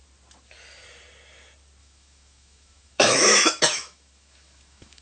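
A person's barking cough: a breath drawn in, then about a second and a half later one loud, sudden cough with a short second burst right behind it.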